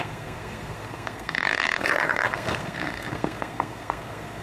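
Plastic balls rolling and rattling around the tracks of a tiered cat tower toy as a cat bats at it, a loud burst about a second in followed by a few light clicks.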